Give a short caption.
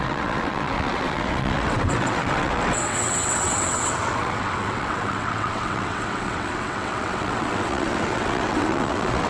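Trams running on street track.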